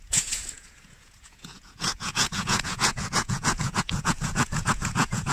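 Small hand saw cutting through a tree root in a dug hole: fast, even back-and-forth rasping strokes, several a second. They start about two seconds in and stop about half a second before the end.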